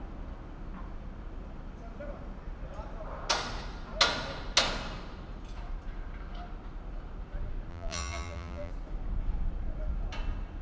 Wynyard Quarter, Auckland, New Zealand - Hammering metal
Riggers erecting scaffold for construction of Wynyard Quarter apartments.
PCM-D50 w on-board mics.